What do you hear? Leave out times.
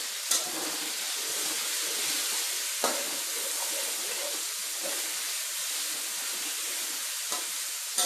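Cubes of skinless pork belly sizzling in hot oil in a wok, stirred with a metal wok spatula.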